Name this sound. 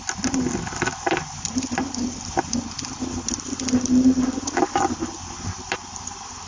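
hand tools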